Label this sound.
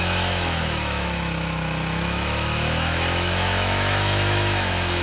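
motorcycle engine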